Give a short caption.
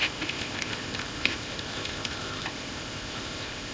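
Close-miked eating of an ice cream sundae with cookie pieces: chewing and crunching, heard as many short, irregular crisp clicks that come in clusters.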